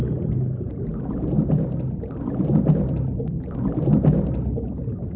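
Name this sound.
scuba bubbles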